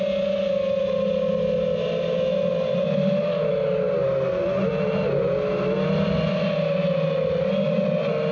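Brushless motors and propellers of an iFlight Titan DC5 5-inch FPV quadcopter whining steadily while cruising. The pitch wavers with the throttle and dips and recovers about halfway through.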